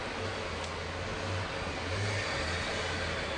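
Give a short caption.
Off-road 4x4 engine working at low speed over rocks.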